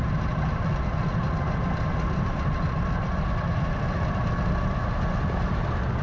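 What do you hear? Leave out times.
A vehicle engine running steadily under a heavy low rumble.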